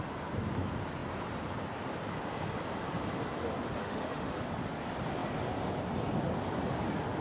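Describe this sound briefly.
Steady road-traffic noise and wind on the microphone.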